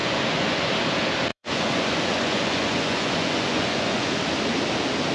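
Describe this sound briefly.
Steady rushing of water pouring over the wide, low rock ledge of Shoal Creek's Grand Falls.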